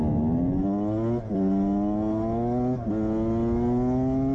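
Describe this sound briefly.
Suzuki dirt bike engine under the rider, revving hard.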